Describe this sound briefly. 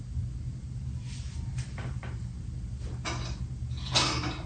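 A steady low hum with a few light clicks and knocks from handling things at a bathroom vanity.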